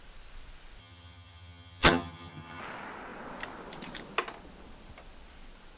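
A single shot from a Marlin 336 lever-action rifle in .30-30 Winchester about one and a half seconds in, its report echoing for about a second. Shortly after come a few quick sharp metallic clicks as the lever action is worked.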